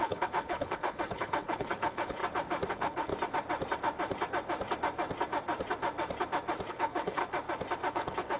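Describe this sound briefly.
Peugeot diesel car engine being cold-started.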